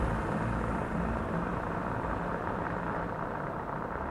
Berlin: Vermessungspunkt Maybachufer / Bürknerstraße - Klangvermessung Kreuzkölln ::: 19.04.2011 ::: 01:31